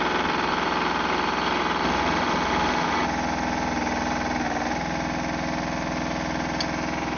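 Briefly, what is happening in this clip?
Portable drill rig's engine and hydraulic drill head running while drilling, the rod turning down into the ground.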